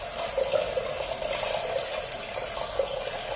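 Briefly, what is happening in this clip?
Water pouring steadily from two tube spouts and splashing into a small fish tank, a continuous trickling.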